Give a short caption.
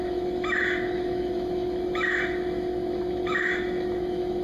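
Recorded red-bellied woodpecker calls played through classroom speakers.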